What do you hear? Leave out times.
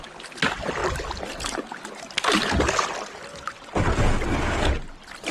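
Water splashing and rushing around a kayak moving down a small riffled creek, with uneven splashes from paddle strokes.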